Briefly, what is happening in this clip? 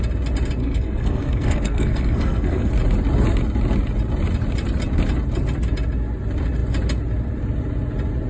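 A car running along at steady road speed, heard from inside the cabin: a continuous low engine and tyre rumble, with a few light knocks from bumps in the road.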